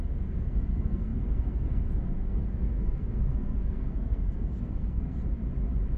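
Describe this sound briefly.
Steady low rumble of road and tyre noise inside a car's cabin while cruising at highway speed.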